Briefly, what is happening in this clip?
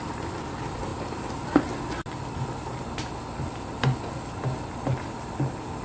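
Pork, potato and onion stew simmering in a frying pan with a steady bubbling hiss.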